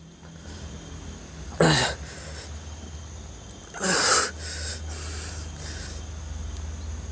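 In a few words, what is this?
cough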